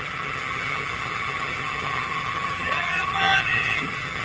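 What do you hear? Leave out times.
Sled sliding fast over a packed-snow trail: a steady rumbling scrape of the sled on snow throughout.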